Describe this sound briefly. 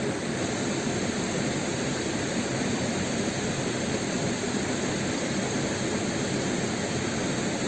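Steady rushing of a rocky forest stream: an even hiss of flowing water with no breaks.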